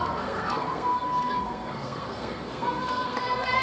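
Spectators' voices calling out across an open football pitch, with long drawn-out high calls about a second in and again near the end.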